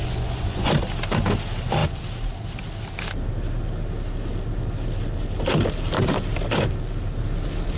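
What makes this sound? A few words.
car engine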